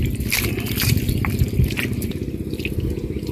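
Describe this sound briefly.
Wet mud squelching and water dripping and splashing as hands grope through a drained pond bed for fish, with scattered sharp splats.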